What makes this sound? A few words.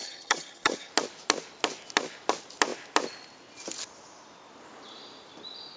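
stick on knife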